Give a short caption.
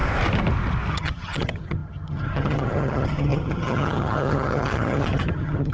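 Skateboard wheels rolling over rough, cracked pavement in a steady rumble.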